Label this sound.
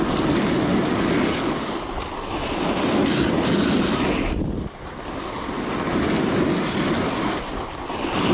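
snowboard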